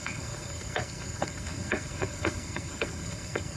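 A string of faint, irregular metal clicks as the carrier and ring gear of a 1973 GMC motorhome final drive are rocked by hand against their play. The clicking is the slop in the unit, which the owner hopes new bearings will cure.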